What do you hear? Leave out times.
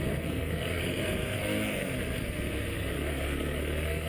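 Honda CBR250R's single-cylinder engine under way, heard from the rider's position over a constant rush of wind on the microphone.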